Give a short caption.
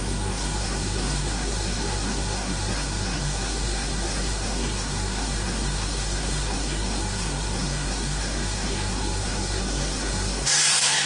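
Bench grinder grinding down a hard-welded steel rocker arm pad, the wheel hissing against the metal over the motor's steady hum.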